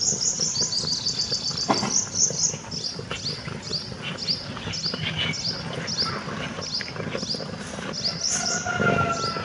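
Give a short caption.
Small birds chirping repeatedly in short high notes.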